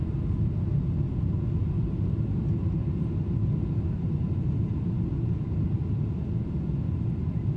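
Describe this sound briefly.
Airliner cabin noise on approach with the flaps extended: a steady low rumble of the jet engines and airflow, with a faint steady whine above it.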